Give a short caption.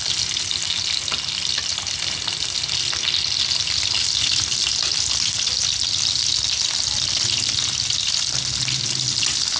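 Dried salted fish (daing) frying in hot oil, a steady sizzle with crackle, and now and then a sharp tap of a metal knife turning the fish against the pan.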